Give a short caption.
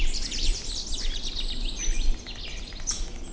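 Songbirds singing.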